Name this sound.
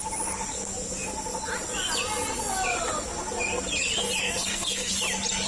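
birds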